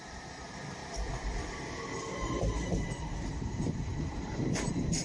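Tvärbanan light-rail tram pulling into a platform: steel wheels rumbling on the rails, growing louder as it draws alongside, with a faint falling whine as it slows and two sharp clacks near the end.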